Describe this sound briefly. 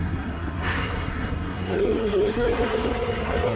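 Yokohama Municipal Subway 3000A-series train pulling out, its Mitsubishi GTO-VVVF inverter whining in several tones that climb in pitch in steps as it accelerates. A loud rumble of wheels and motors follows as the cars pass.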